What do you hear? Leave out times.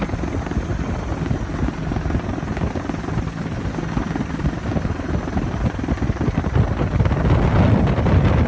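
Helicopter in flight.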